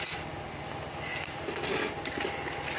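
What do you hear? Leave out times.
Handling noise from a white plastic RV shore power cord hatch being slid along the cord and held up to the opening: scattered sharp plastic clicks and knocks, several spread out, with no rhythm.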